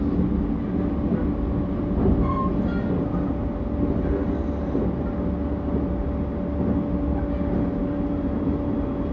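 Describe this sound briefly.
Cabin running sound of a JR East E231 series 1000 renewed commuter train under way: a steady rumble of wheels on track, under a motor whine whose two tones climb slowly in pitch.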